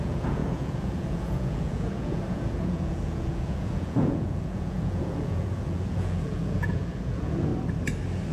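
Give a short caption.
Steady low hum of background machinery.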